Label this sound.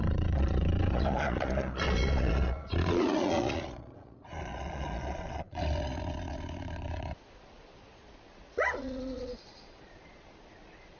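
big cat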